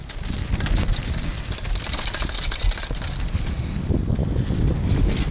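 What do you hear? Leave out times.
Mountain bike riding fast down a loose dirt and gravel trail: a steady, loud rumble of tyres and wind on the rider-mounted camera, with frequent knocks and rattles from the bike over bumps.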